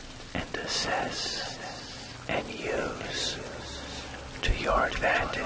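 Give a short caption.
A soft whispered voice speaking in short phrases, over a quiet, steady rain-like hiss and a faint low hum.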